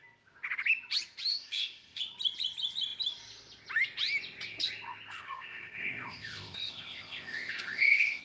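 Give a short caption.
White-rumped shama (murai batu) singing a long, loud run of varied phrases: rapid trills, clear whistled glides and harsh rattling notes.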